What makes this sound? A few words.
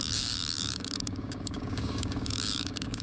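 fishing reel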